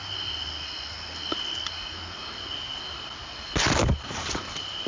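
Night insects, crickets, trilling steadily at one high pitch. Just under four seconds in there is a loud, brief rustling bump close to the microphone.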